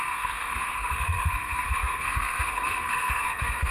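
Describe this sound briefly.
Snowboard sliding and scraping over snow during a downhill run, a steady hiss with wind rumbling in gusts on the microphone.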